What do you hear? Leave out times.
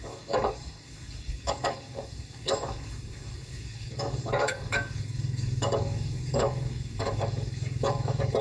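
Irregular metal clicks, taps and a few sharper knocks from hand tools working on a Honda motorbike's rear drum brake and its adjuster.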